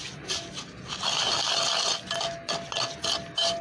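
Wooden pestle grinding and pounding chopped strawberries and sugar in a kundi mortar: gritty scraping with repeated knocks of the pestle, getting louder and busier from about a second in.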